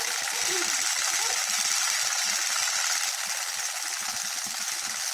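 Battery-powered toy fish's motor and gears whirring with a steady mechanical buzz as the fish flops about on the carpet.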